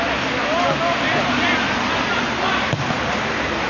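Footballers calling out to each other, with a single sharp thud of a football being kicked about three seconds in.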